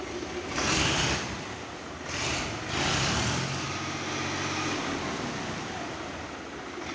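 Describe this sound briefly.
Universal U-533 tractor's diesel engine running steadily while its hydraulic three-point lift is worked.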